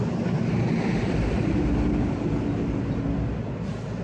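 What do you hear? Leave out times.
Roadside street traffic.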